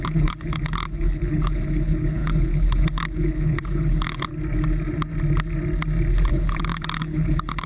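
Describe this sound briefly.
Vehicle engine drone and tyre road noise while driving at a steady speed on a rough, packed-snow road, with many small knocks and rattles from the bumps. The engine note holds steady, without revving up or down.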